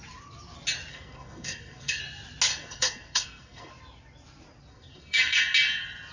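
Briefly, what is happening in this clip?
Chickens clucking.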